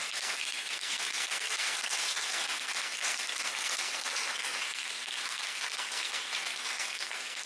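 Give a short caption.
A church congregation applauding, a dense patter of many hands clapping.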